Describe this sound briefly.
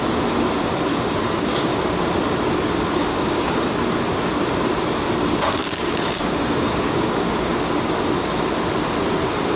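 TIG welding arc on cast iron, laying nickel filler rod onto a welded crack, a steady crackling hiss over the even hum of a fume extractor running.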